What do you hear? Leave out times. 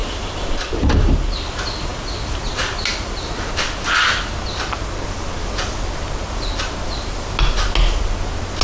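Hammer blows on a socket driving a new ball bearing into an electric motor's end casing.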